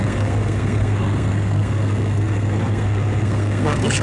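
Steady engine and airflow noise of an aircraft in flight, heard from inside the cabin, with a strong low hum under a loud even rush.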